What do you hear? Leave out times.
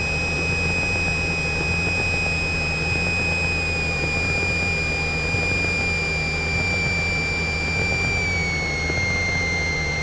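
Steady high-pitched electrical whine with faint overtones in a Cessna 172's intercom audio, over a muffled low engine drone while the plane taxis.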